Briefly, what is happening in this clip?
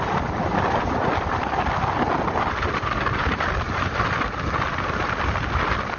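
Steady wind rushing over the microphone of a camera moving with a pack of road-race cyclists, over a continuous low road rumble.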